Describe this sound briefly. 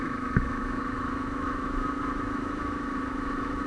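Suzuki DR650 single-cylinder engine running at a steady pace while the bike is ridden, a constant even drone.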